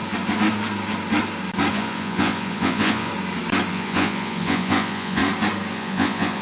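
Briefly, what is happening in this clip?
A modified big-turbo diesel long-tail boat engine of about 1,900 cc, running on a stand and blipped by hand over and over. Each rev brings a turbo whistle that rises and falls.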